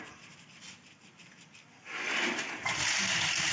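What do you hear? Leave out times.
Plastic baby walker rolling over a rough concrete floor.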